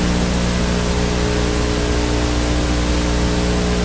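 A gap in the soundtrack holding only a low, steady electrical hum with a faint even hiss: mains hum and noise from the recording chain, with no sound from the scene.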